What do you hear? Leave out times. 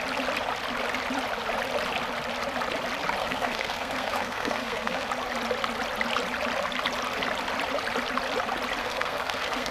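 Shallow creek water running in small riffles over flat rock ledges: a steady, even babble throughout.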